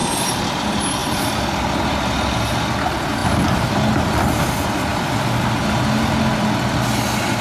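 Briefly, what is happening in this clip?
Peterbilt garbage truck's diesel engine revving as its McNeilus Autoreach automated side-loader arm lifts a cart and dumps it into the hopper.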